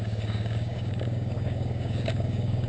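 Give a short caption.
Small vehicle engine that has just caught, idling steadily with an even low pulse.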